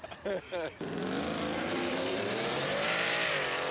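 Brief laughter, then a drag-racing car's engine at full throttle going down the strip, its pitch climbing for about two seconds, dipping briefly, then holding steady.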